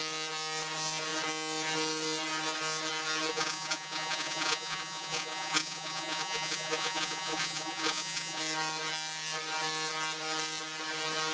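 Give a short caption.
Dual-resonant solid-state Tesla coil's spark discharges buzzing loudly and steadily at the interrupter's firing rate, with a harsh crackling edge.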